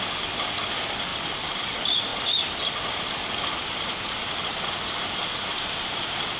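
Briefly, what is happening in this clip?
Steady hiss of rain falling, with a few short bird chirps.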